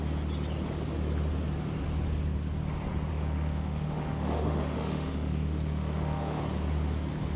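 Surf washing against a rocky shore, with wind on the microphone adding a steady low rumble.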